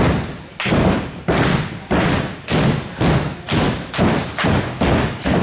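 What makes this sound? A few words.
thuds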